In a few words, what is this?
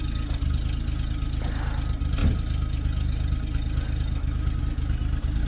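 car engine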